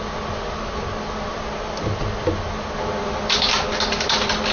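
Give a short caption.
Typing on a computer keyboard.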